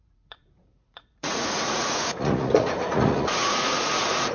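A few faint short clicks, then, about one and a half seconds in, loud industrial machinery starts abruptly: a rushing mechanical noise that shifts in character every second or so, with a faint steady high tone partway through.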